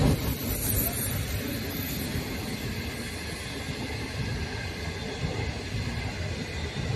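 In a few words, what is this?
passenger train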